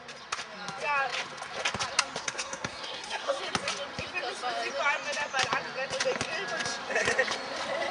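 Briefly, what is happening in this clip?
Indistinct chatter of several young voices outdoors, overlapping, with frequent sharp knocks and clicks scattered throughout.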